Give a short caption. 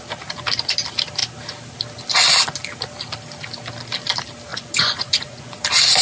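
Close-up eating sounds: slurping chewy spicy jjolmyeon noodles and chewing pork belly, in irregular wet smacks and clicks, with a faint steady hum underneath.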